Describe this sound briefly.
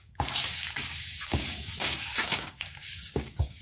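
Thin plastic protective film wrap being peeled off a new iPad Pro and handled, crinkling.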